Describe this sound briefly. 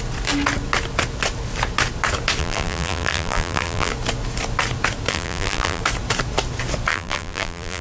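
Deck of tarot cards being shuffled by hand.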